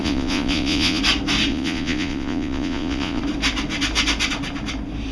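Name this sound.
painting on canvas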